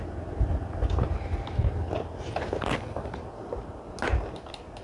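Handling clicks and knocks from a vintage camera being worked at to get it open, with a sharp click a little under three seconds in and another about four seconds in.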